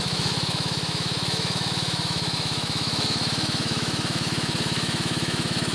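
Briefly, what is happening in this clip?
A riding lawn mower's engine running steadily under load as the mower drives through deep water, with water churning around its tires.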